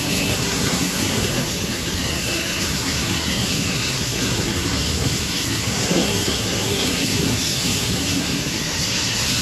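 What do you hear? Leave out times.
Heavy rain falling steadily, with a constant low rumble underneath.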